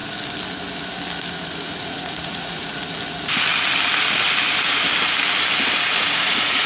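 Sliced onions and peppers and venison roasted-garlic sausage patties sizzling in a frying pan on a stove, with a few faint ticks. The sizzle steps up, louder, about three and a half seconds in.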